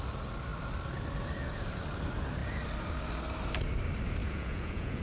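Royal Enfield Super Meteor 650's parallel-twin engine running as the motorcycle is ridden on the road, heard under a steady low rumble of wind and road noise on the rider's camera. A single sharp click sounds about three and a half seconds in.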